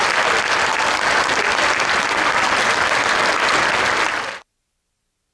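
Audience applauding, a dense patter of many hands clapping that fades out quickly about four and a half seconds in.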